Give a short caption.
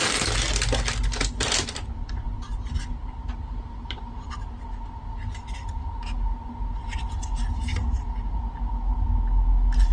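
Packaging being torn open: a short rip.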